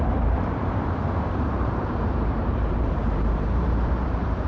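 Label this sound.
truck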